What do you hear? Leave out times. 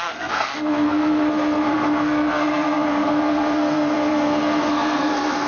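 Racing longtail boat engines running flat out.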